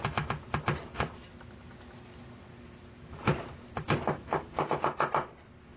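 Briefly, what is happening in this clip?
Brass eurocylinder lock being tapped to shake its pins out of the chambers.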